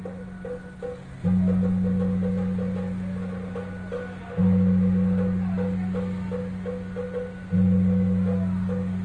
Huaxi St., Wanhua Dist., Taipei City - Traditional temple festivals
Taipei City, Taiwan, 4 December, ~16:00